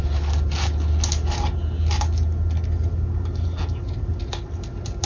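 Plastic spoon stirring sticky candy gloop in a plastic cup, scraping and clicking against the cup's sides in irregular strokes. A steady low hum runs underneath.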